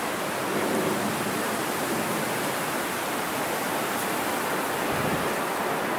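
A steady, even rushing hiss with no distinct events in it; nothing from the dog's rolling in the snow stands out.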